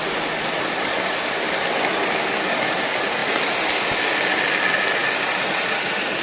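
Märklin analog model train, a small diesel shunter hauling loaded car-transporter wagons, running along the track: a steady whir and rattle of motor and wheels that grows a little louder in the middle as the train passes close by.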